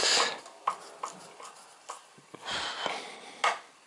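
A few faint clicks and soft rustles from a hand handling a screwdriver, ending in one sharp click shortly before the end.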